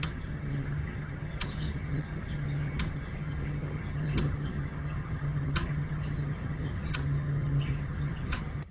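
JVA MB1.5 mains/battery electric fence energiser pulsing after being switched on: a sharp click about every one and a half seconds, seven in all, over a low steady hum. Each click is the energiser firing an output pulse.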